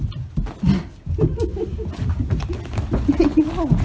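Dogs moving and scuffling about on straw bedding, with rustling and clicks of movement and low, wavering vocal sounds from about one and a half seconds in.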